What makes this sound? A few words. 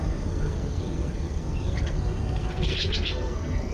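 budgerigar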